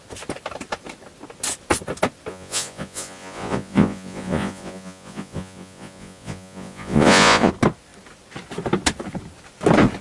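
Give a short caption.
Plastic cover and housing of a print processor being handled and lifted off: scattered light clicks and knocks.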